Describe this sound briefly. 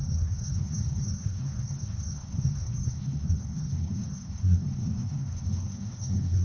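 Steady high-pitched chorus of insects, crickets or similar, trilling with a fast pulse. A low rumble of wind on the microphone runs underneath.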